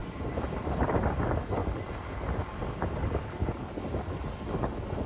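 Firefighting helicopter flying overhead: steady rotor and engine noise, loud and dense.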